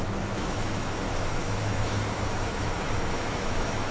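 Steady low machine hum under an even rushing noise, with no clear starts or stops.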